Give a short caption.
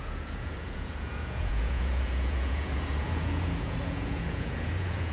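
Emergency vehicle siren wailing.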